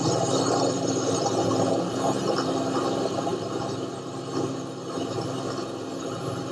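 Aircraft engines droning steadily, a low continuous hum with a noisy roar over it, slowly growing quieter.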